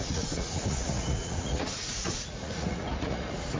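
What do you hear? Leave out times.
Metro-North stainless-steel commuter coaches rolling past close by, wheels clicking over the rail joints with bursts of hiss and a few short high wheel squeals.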